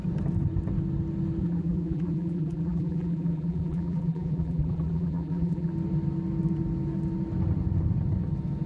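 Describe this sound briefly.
Cabin noise of an Airbus A320-214 taxiing on its CFM56 engines: a steady low rumble with a constant hum.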